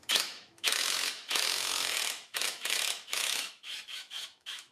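Ratchet wrench clicking in a series of short bursts, each about a second or less, as the cam-drive sprocket bolts on a Harley-Davidson Milwaukee-Eight engine are loosened.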